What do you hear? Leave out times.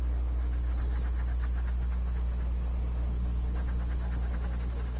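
Pencil shading on drawing paper.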